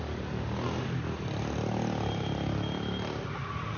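A motor vehicle's engine passing close by on the street. It grows louder about a second in and eases off near the end.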